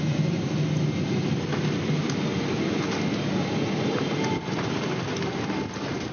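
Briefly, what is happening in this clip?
Steady low mechanical drone of a running vehicle.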